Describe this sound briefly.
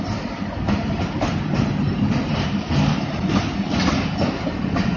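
Pakistan Railways passenger coaches rolling past close by: a steady rumble of steel wheels on rail with a continual irregular clickety-clack and clatter.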